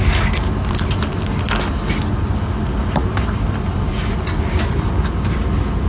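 Trading cards being handled: a stack of paper cards picked up and thumbed through, with a few brief scratchy slides of card against card.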